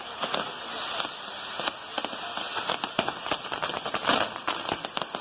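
Spinning firework wheels on a castillo firework tower, a steady hissing, crackling shower of sparks broken by many irregular sharp pops and bangs.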